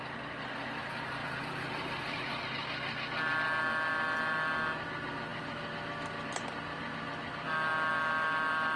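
Sound-equipped HO scale model diesel locomotive sounding two long horn blasts, about four seconds apart, over a steady low engine hum from its small onboard speaker.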